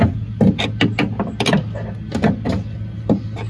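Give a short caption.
A wrench and groove-joint pliers working a bolt through a truck-bed mount: a run of irregular metallic clicks and taps as the bolt is tightened, over a steady low hum.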